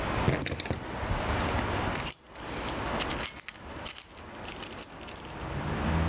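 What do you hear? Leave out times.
Small metal screws and washers clinking and rattling as they are handled and picked out from the parts.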